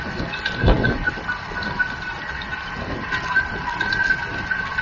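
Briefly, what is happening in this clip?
Riding noise from a bicycle-mounted camera.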